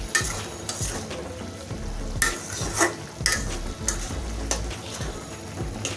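A spatula stirring and scraping potato wedges and cooked-down tomato around a metal karahi, with irregular scrapes and clinks against the pan over a low sizzle from the low flame.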